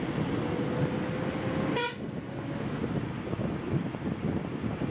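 Steady wind and road rumble from a moving vehicle, with one short horn beep about two seconds in.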